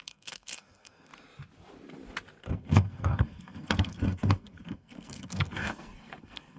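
Handling noise: an irregular run of clicks, knocks and rustles as a caravan's plastic side hatch and a mains hookup lead are worked by hand, with a few heavier thumps about three to four seconds in.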